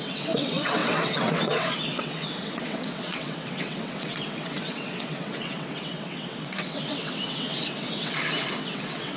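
Scattered sharp metallic clicks and clinks, a few seconds apart, from the steel cables, shackles and overhead safety line of a suspended log bridge on a rope course as a child steps from log to log. There are a couple of soft rustles near the end.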